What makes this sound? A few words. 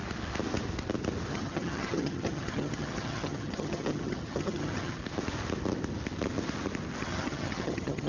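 fireworks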